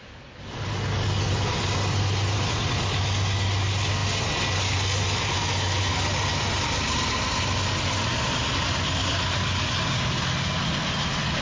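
Large diesel engine running steadily with a deep, even hum, starting abruptly about half a second in.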